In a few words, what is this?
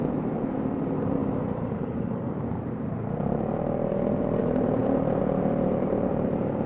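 scooter engine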